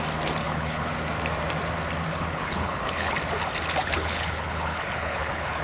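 Lake water at the shoreline while a hooked carp swirls and splashes at the surface under the bent rod, with a small bump in level about four seconds in. Under it runs a faint steady low hum, and three brief high chirps come a couple of seconds apart.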